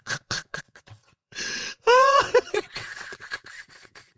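A man laughing hard: short breathy bursts, then a high squealing whoop about two seconds in, then rapid wheezy pulses.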